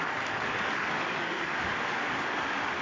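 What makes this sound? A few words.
applause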